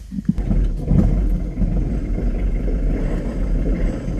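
Camper van engine catching about half a second in and then idling steadily: it is being restarted after its starter battery went flat.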